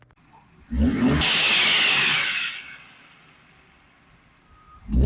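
Ford Bronco's turbocharged engine blipped up from idle, then a loud hiss of air that fades over about a second as the blow-off valve adapter vents the turbo's boost on throttle lift. A second rev starts near the end.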